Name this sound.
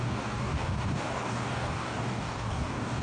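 thunderstorm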